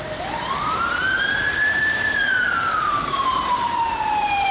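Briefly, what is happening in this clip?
Police vehicle sirens sounding a slow wail, each cycle rising quickly and falling slowly.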